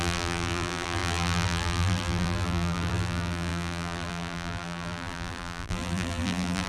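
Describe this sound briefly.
Road traffic: vehicle engines running with a steady low hum.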